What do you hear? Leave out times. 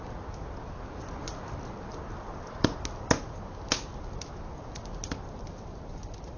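Wood fire crackling in a fireplace, with sharp pops scattered through.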